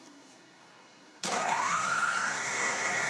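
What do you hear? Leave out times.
Electric stand mixer whipping eggs and sugar with its whisk: a few clicks and knocks as the bowl and tilt head are set.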